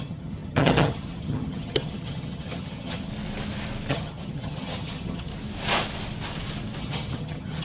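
Newspaper being handled and unwrapped, crinkling in short bursts about half a second in and again about five and a half seconds in, with a sharp click about one and a half seconds in. A steady low electrical hum runs underneath.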